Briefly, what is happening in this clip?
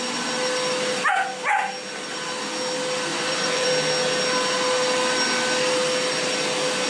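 Upright vacuum cleaner running with a steady motor whine while a German shepherd puppy barks at it, about a dozen short barks in bunches.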